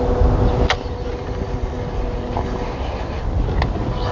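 Steady hum of a boat motor over a low rumble of wind, with two sharp clicks, about a second in and again near the end.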